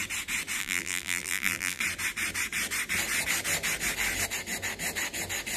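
Hand sanding a steel knife blade with a folded sheet of sandpaper: quick, even back-and-forth rasping strokes, several a second.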